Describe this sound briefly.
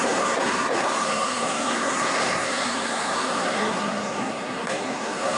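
Jigsaw running steadily as it cuts through a wooden stair stringer.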